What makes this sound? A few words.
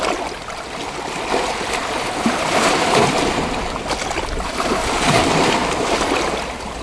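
ocean waves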